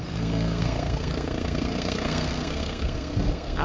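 A motor vehicle driving past close by, its engine and road noise swelling to a peak about halfway through, over a steady low rumble.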